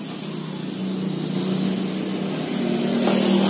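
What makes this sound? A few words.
metal clinking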